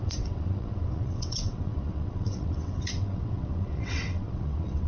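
Benchmade Mini Bugout folding knife being worked open and shut, its AXIS lock clicking sharply: once about a third of a second in, a quick double click at about a second and a half, and once more near three seconds.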